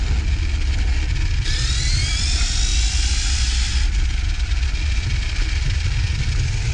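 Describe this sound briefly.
Losi Baja Rey RC truck driving over paving stones, heard from a camera mounted on the truck: a heavy rumble of tyres and wind on the microphone.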